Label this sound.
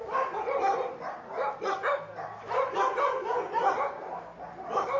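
dog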